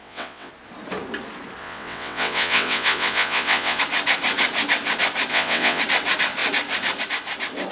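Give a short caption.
Cedar strips knocking and rubbing against each other as a strip is pressed and worked into the gap in the canoe hull.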